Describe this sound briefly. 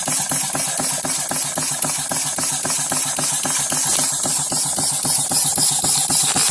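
Small model single-acting steam engine running steadily with a rapid, even beat.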